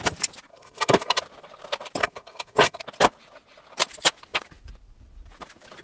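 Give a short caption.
Small metallic clicks and taps of a sheet-metal earthing bracket and its screw being handled and fitted onto a VFD: a scattered string of short, sharp ticks.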